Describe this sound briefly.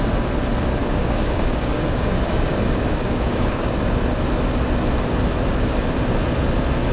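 Motorcycle engine at full throttle.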